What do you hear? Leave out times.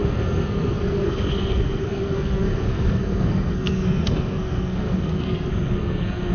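Wind on the microphone and tyre noise from a bicycle rolling along a paved trail.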